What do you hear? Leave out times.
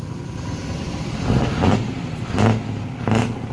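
Scania truck diesel engines running through open exhaust pipes as the tractor units pull away, with repeated revving surges.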